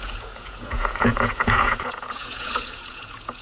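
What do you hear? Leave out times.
Whitewater rushing and splashing against a fishing kayak's hull as it is paddled out through the surf, with the irregular splash of double-bladed paddle strokes.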